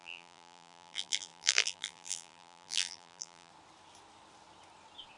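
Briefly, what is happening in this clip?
Hands digging through compacted garden soil and pulling out potatoes.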